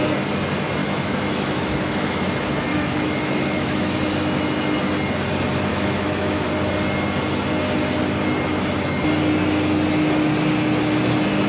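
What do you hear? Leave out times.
Steady machinery drone on an aircraft carrier: engines and deck equipment running, a low hum of several steady tones over a wide noise.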